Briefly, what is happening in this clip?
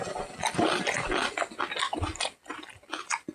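A person chewing mouthfuls of smoked pork leg and rice, eaten by hand, close to the microphone: irregular bouts of wet, crackly chewing with short pauses.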